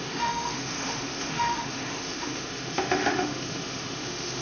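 Butter and a little olive oil sizzling steadily in a frying pan, heated until foaming and just starting to brown; a short cluster of light clicks about three seconds in.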